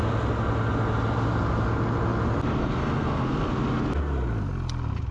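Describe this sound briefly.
Ski-Doo snowmobile engine, preceded by a few knocks and rattles of gear being handled.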